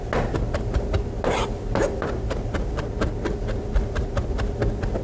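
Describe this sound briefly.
Chef's knife chopping fresh parsley on a plastic cutting board.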